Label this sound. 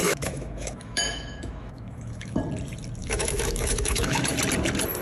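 frying food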